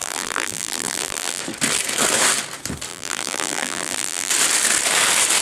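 Clear plastic shrink wrap crinkling and crackling as it is peeled off a cardboard box and crumpled by hand, with a short lull about three seconds in.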